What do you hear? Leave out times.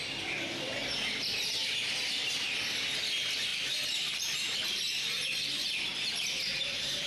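Myna birds chattering: a dense, continuous twittering of short calls that keeps going without a break.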